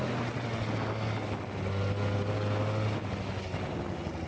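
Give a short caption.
Motor scooter engine running while under way.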